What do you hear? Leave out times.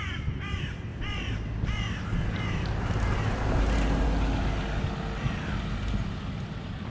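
A crow cawing.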